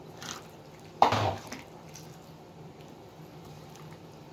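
Tofu pieces dropped by hand into a wok of simmering coconut-milk stew: a faint plop about half a second in, then a louder wet splash a little over a second in that quickly dies away, leaving a low background.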